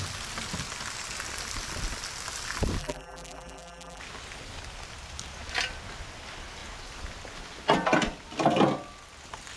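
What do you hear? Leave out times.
Steady rain falling, drops pattering and ticking on hard surfaces close to the microphone.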